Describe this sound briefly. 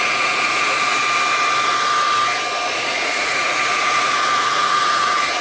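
Handheld hair dryer running steadily with a high fan whine, blowing wet acrylic paint across a canvas; its sound dips and shifts briefly a few times as it is moved.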